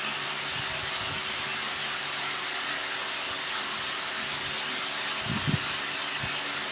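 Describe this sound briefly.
Steady low background hiss with a faint hum, broken now and then by a few soft, short low thumps.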